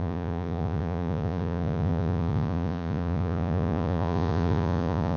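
Diesel locomotives of an approaching CN freight train: a steady low engine drone under a broad rushing noise whose tone slowly sweeps down and back up as the train nears.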